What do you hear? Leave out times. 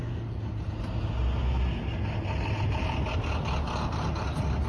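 Downtown street traffic around a TTC Flexity streetcar and a heavy armoured truck, with a steady low engine hum throughout.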